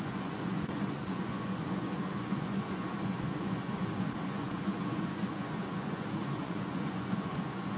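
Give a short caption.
Steady machine hum, even throughout, with a low drone and a fainter higher tone over it.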